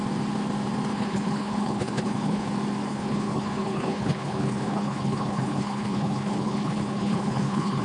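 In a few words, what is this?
motor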